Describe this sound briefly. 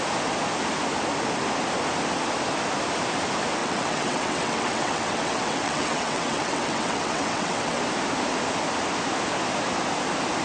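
Whitewater rapids rushing over and around boulders: a loud, steady noise of churning water that does not let up.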